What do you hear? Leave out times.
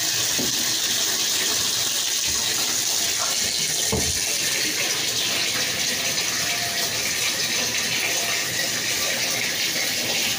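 Water running steadily from a tap as a constant hiss, with a few light knocks.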